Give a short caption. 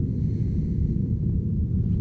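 A sleeping man breathing.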